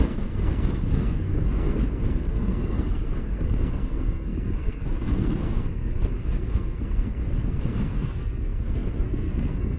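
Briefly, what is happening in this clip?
Honda NT1100 motorcycle's parallel-twin engine running as the bike rides along at low road speed, with steady wind rumble on the microphone.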